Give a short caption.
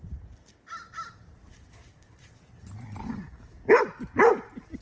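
Dogs at play.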